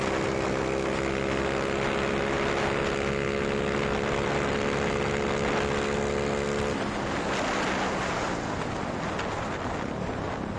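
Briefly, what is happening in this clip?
KRY 200 dirt bike engine pulling hard through the gears, geared with a 14-tooth front and 40-tooth rear sprocket.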